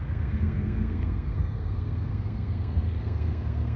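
Car engine idling in a parking lot: a low, steady rumble.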